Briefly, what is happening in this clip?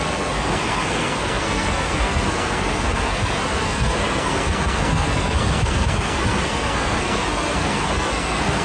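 Heavy rain falling steadily, an even dense hiss.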